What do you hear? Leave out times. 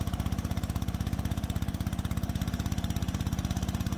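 Engine of a two-wheel hand tractor with steel mud wheels, running steadily as it ploughs a flooded rice paddy.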